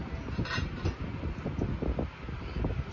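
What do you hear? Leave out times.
A fork clicking and scraping faintly on a dinner plate during eating, over a steady low rumble.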